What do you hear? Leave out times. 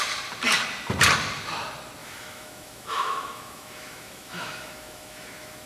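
Dumbbells thudding down onto an exercise mat over a wooden floor during push-up rows.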